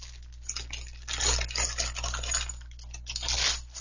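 Irregular rustling of clear plastic packaging and small clinks of a metal chain necklace being handled as it is unwrapped.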